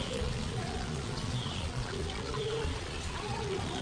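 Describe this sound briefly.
Shallow creek trickling over rocks.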